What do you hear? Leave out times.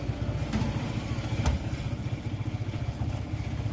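Kawasaki motorcycle engine of a motorcycle-and-sidecar tricycle running, heard from inside the sidecar.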